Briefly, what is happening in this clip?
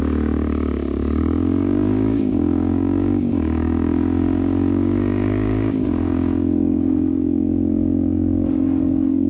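Suzuki DR-Z400SM supermoto's single-cylinder four-stroke engine and exhaust running while the bike is ridden, heard from the rider's position.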